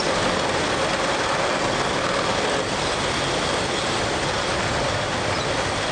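Steady mechanical noise of a running beer bottling line, conveyors and drives in operation, with a faint held tone over the noise. The level steps down slightly about two and a half seconds in.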